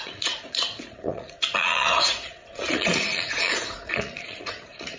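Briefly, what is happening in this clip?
Close-miked eating of spiced sheep's head meat: wet chewing, lip smacking and slurping in an irregular run of short bursts, with louder bites here and there.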